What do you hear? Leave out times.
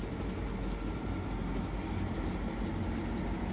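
Diesel locomotives running as they approach and pass: a low, steady engine drone that grows louder as they draw near.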